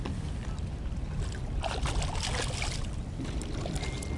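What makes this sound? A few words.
fish splashing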